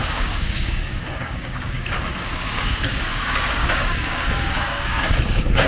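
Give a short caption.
Kobelco SK250 long-reach excavator's diesel engine running under load as the arm and bucket work.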